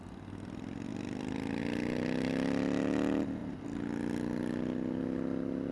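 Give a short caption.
BMW R1200RT's boxer-twin engine running as the bike rides along, its pitch rising slowly as it picks up speed.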